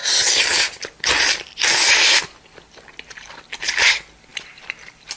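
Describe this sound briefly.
Close-miked eating of udon noodles in broth: loud slurps of thick noodles and broth come in two runs of several each, with wet chewing and small mouth clicks in between.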